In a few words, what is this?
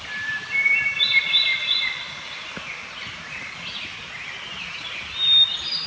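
bird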